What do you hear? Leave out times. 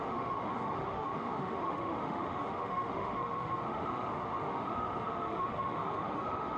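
Dean Smith and Grace Type 21 lathe turning a grade 5 titanium bar. It starts as a quieter steady running hum.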